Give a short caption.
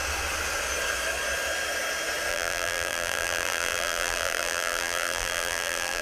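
Handheld craft heat tool blowing steadily over a freshly chalk-pasted wooden board to dry the paste, a steady rush of air with a faint high whine.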